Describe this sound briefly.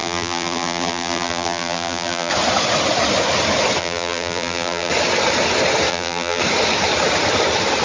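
Water rushing and splashing as it falls over rocks into a pool: a steady, even roar of a small waterfall and cascading stream.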